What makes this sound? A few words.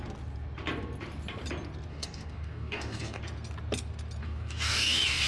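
drill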